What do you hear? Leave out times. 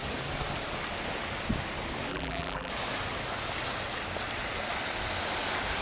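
Calm sea water lapping among shoreline rocks, a steady hiss.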